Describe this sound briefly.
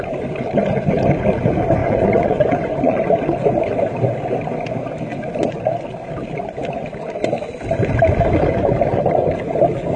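Underwater sound picked up by a diving camera: a muffled, continuous wash and gurgle of water, with scattered sharp clicks throughout.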